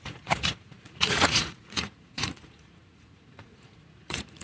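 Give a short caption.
Dry leaf litter crunching and rustling in short bursts.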